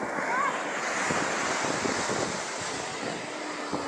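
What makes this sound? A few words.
ocean surf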